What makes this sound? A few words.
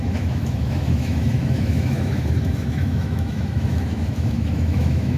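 train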